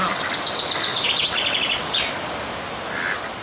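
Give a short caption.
Ducks quacking, with small birds singing in quick high runs, over a steady outdoor hiss.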